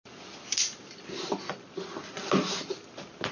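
Folding pocket knife cutting the seal on a cardboard box: light scraping with three sharp clicks, about half a second in, past the middle and near the end.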